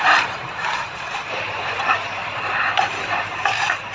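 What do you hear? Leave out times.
A wooden spoon scraping and knocking in a nonstick frying pan as dry vermicelli is stirred over a portable gas stove.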